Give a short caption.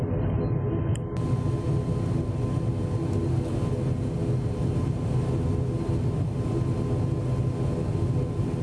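High-wing turboprop airliner's engines running steadily, heard from inside the cabin as the plane taxis on the runway: a constant low drone with a faint high whine over it.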